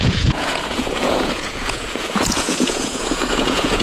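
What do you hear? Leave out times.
Mountain bike rolling down a leaf-covered forest trail: continuous tyre noise over leaves and dirt, with rattling and sharp knocks from the bike over bumps, and wind buffeting the microphone.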